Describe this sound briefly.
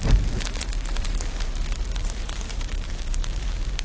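Wood bonfire crackling and popping.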